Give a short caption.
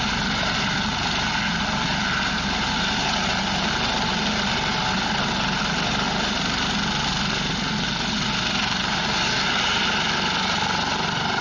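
Eurocopter AS365 N3+ Dauphin twin-turbine helicopter running on the ground with its main rotor turning: a steady turbine whine over rotor and fenestron tail-fan noise.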